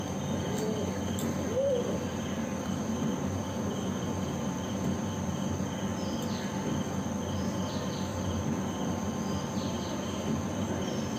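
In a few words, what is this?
background hum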